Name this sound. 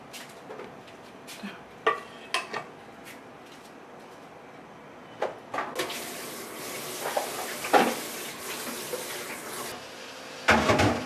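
spoon and bowl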